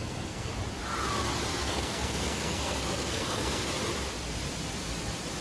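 Steady rushing roar of Düden Waterfall's falling water heard from the cave behind the falls, growing louder about half a second in.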